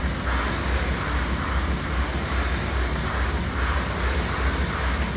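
Air rowing machine's fan flywheel whooshing under hard rowing, the rush swelling with each pull about once a second, over a steady low rumble.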